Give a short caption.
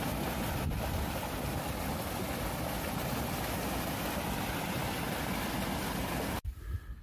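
Storm runoff from typhoon rain rushing down a rocky hillside trail and spilling over rocks in a small cascade.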